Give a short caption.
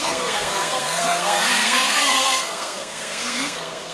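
Small two-stroke petrol engines of large-scale off-road RC buggies buzzing as the cars race, several at once, their pitch rising and falling as the drivers work the throttle.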